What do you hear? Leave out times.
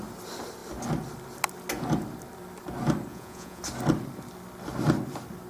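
Breadman bread machine just switched on.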